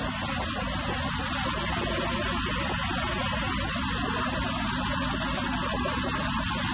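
Huron KU6 knee-type milling machine running with a steady hum and hiss, its table traversing under power feed.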